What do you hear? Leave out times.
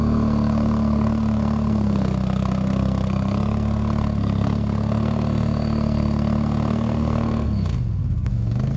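ATV engine revved hard and held at a steady high pitch while the quad is under load on a steep climb.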